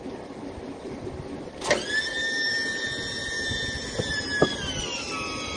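Electric-over-hydraulic pump of a hi-rail pickup truck whining steadily as it lowers the hi-rail guide wheels onto the rail. It starts abruptly about one and a half seconds in, and its pitch sags slightly near the end.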